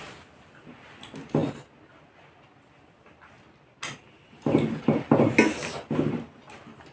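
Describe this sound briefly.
Eating by hand from a stainless steel plate: fingers scrape and clink against the metal at irregular moments.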